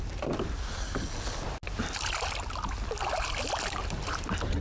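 Water splashing as a freshly caught speckled trout thrashes at the surface on a stringer beside a kayak, a few light knocks first, then a busy stretch of splashing in the second half.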